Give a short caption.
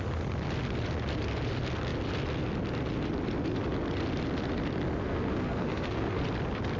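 Steady wind rush buffeting an action-camera microphone on a motorcycle riding at highway speed, with the bike's engine and road noise as a low drone underneath.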